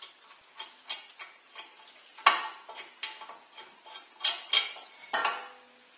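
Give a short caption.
Light metallic clicking and clinking from a Land Rover Discovery 3 front brake caliper carrier bolt being spun out by hand.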